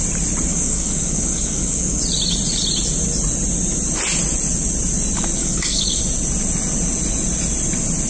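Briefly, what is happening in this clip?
Insects buzzing steadily in a high, even drone, with a few short bird chirps now and then.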